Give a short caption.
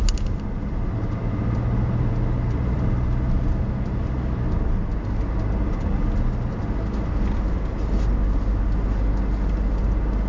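A moving car's engine and road noise as a steady low rumble.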